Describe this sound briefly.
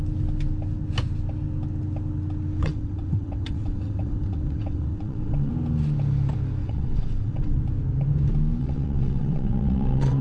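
A 2005 Ferrari 612 Scaglietti's V12 engine, heard from inside the cabin. It runs steadily at low speed.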